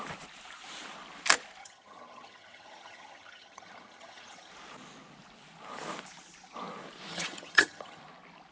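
Spinning rod and reel being handled while fishing: two sharp clicks about six seconds apart, one about one and a half seconds in and one near the end, with soft rustles between them.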